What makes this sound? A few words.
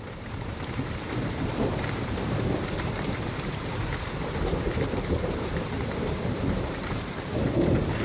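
thunderstorm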